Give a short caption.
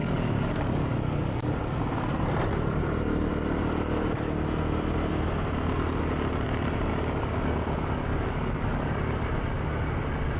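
Motor scooter engine running at a steady, even speed while riding along a road.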